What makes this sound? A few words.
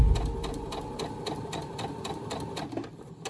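sewing machine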